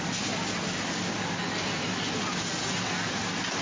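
Steady city street traffic noise: a continuous low rumble of motor vehicles, with a couple of faint light clicks, one just after the start and one near the end.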